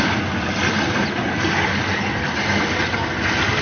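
Steady rushing outdoor noise with no distinct events, over a flooded street.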